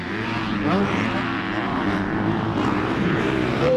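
Dirt bike engine revving, its pitch rising and falling as the rider opens and closes the throttle through the jumps, with a sharper rise near the end.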